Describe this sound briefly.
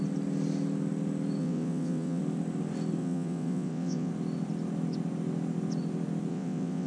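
A steady motor drone that holds one even pitch throughout, with a few faint, short, high chirps scattered over it.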